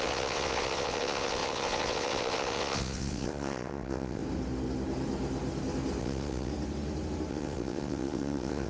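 Alpine LMP2 prototype race car's engine in the garage: a loud, even whirring for about three seconds, then the sound changes to a steady, lumpy engine idle.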